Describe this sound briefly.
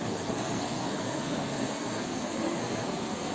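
The Alaknanda river rushing through whitewater rapids: a steady, unbroken roar of water.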